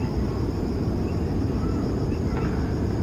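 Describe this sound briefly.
Distant steady rumble of a Boeing 737-800's CFM56-7B jet engines as the airliner climbs out after takeoff, with insects trilling steadily at a high pitch.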